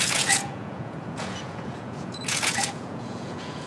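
Medium-format camera shutter firing twice, a couple of seconds apart, each release a short crisp click-and-whir.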